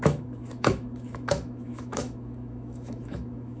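Tarot cards being dealt one at a time from the deck onto a wooden tabletop, each landing with a sharp snap: four distinct snaps in the first two and a half seconds, then softer card handling and one more snap near the end.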